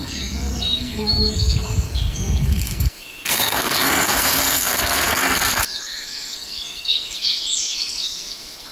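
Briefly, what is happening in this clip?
Outdoor ambience: a steady rushing noise with small birds chirping and twittering throughout.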